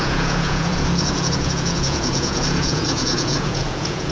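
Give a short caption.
Pencil scratching on drawing paper in short spells of light strokes, over a steady background hiss.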